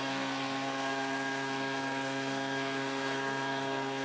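Steady mechanical hum of a motor running at constant speed: several fixed tones over a hiss, unchanging throughout.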